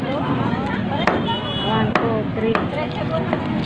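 A cleaver chopping on a wooden block: about five sharp, irregular knocks, loudest around the middle, over a background of people talking.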